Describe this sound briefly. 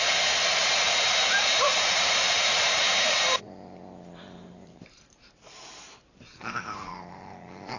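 Handheld hair dryer running.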